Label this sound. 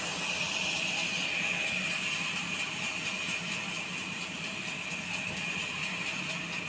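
band saw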